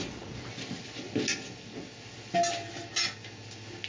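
A few light metallic clinks and knocks from a 46RE transmission's aluminium overdrive housing being handled and turned over: a pair of taps about one and a half seconds in, a short ringing clink past halfway, and another tap soon after.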